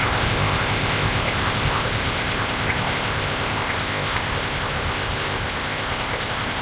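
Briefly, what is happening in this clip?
Steady rain falling: an even hiss over a low rumble, with a few louder single drops ticking through it.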